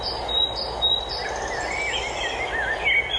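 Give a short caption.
Outdoor ambience of several birds chirping.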